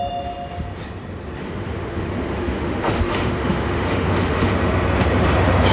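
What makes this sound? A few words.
diesel locomotive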